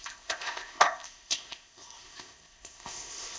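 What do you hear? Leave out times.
Close-miked chewing of candy.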